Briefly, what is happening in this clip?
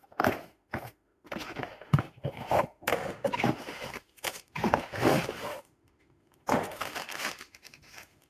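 Plastic packaging bag crinkling and rustling while a cardboard gift box is handled, in irregular bursts with a few short pauses.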